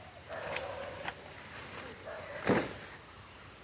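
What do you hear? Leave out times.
A handful of sharp, irregularly spaced strikes of a long-handled hooked blade hacking into a banana plant's soft stem.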